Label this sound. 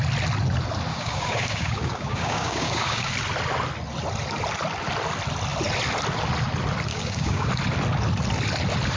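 waves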